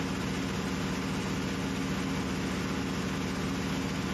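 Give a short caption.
Large diesel engine of a 1600 kW Kohler standby generator running at a steady speed during a load test: a continuous low drone with a steady hum of fixed pitch.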